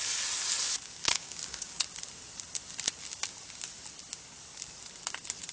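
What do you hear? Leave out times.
Rice and tuna sizzling and crackling in a hot frying pan over a small wood-burning stove, with water added to steam the rice, while being stirred.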